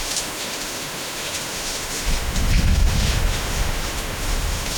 Rúa Cansadoura, Nigrán, Pontevedra, Spain - Elsa storm
heavy rain and thunderstorm by Elsa
Pontevedra, Galicia / Galiza, España